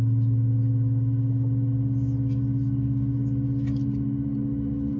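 Steady low drone inside the cabin of a Boeing 737-8 MAX on the ground: a deep hum with a second, higher tone above it, slowly getting a little quieter.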